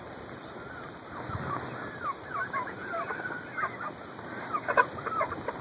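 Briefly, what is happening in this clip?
Chickens clucking and calling.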